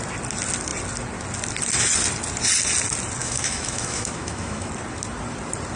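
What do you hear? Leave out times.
Footsteps crunching through dry leaf litter and mulch.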